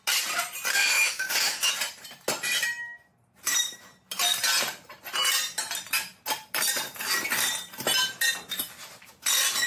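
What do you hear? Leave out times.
Aluminum chair-frame tubing being cut apart with long-handled bolt cutters: a run of irregular metallic clanks and clinks as the tubes are snipped and the cut pieces drop and clatter onto the concrete floor, with a few short pauses.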